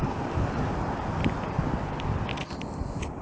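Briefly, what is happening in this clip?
Outdoor road traffic.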